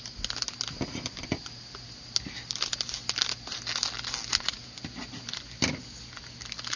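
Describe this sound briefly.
Foil blind-bag wrapper crinkling and crackling as it is handled and torn open, with many irregular sharp crackles.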